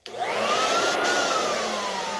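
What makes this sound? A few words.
leaf blower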